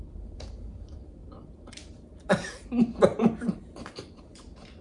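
A person chewing a bite of food, with faint mouth clicks. About two and a half seconds in comes a quick run of short throat noises that are louder than the chewing.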